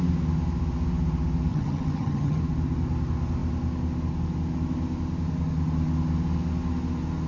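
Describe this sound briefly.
Wolff & Associés pipe organ (opus 24) holding sustained low tones that beat against one another, with amplified percussion buzzing as it vibrates in sympathy.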